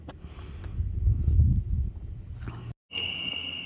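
Wood fire burning in a double-walled steel pan stove fire pit: a low rumble with a few sharp crackles. After a sudden cut about three seconds in, crickets trill steadily.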